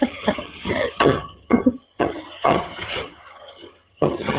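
Wooden spoon stirring chicken and vegetables in a skillet: irregular scrapes and knocks against the pan over a light sizzle, with a short pause about three and a half seconds in.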